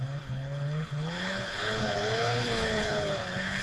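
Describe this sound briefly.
Ski-Doo Summit snowmobile's two-stroke engine running while riding.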